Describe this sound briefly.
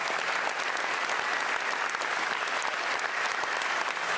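Theatre audience applauding: many hands clapping together at an even level.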